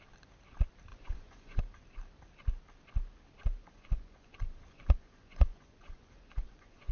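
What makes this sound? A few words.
clicking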